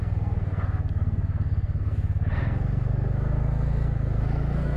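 Motorcycle engine running steadily under way, a low drone with a noisy haze over it.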